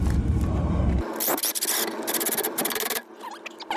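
Aluminium foil tape being pulled off its roll and torn: a short rasp about one and a half seconds in, then a quick crackling rip lasting nearly a second.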